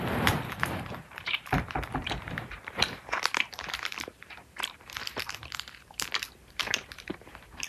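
A person chewing a sour candy close to the microphone: irregular, quiet crunches and mouth clicks.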